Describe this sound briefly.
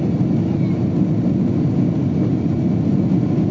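Boeing 767 jet engines and airframe noise heard inside the cabin from a window seat behind the wing: a steady low rumble that neither rises nor falls.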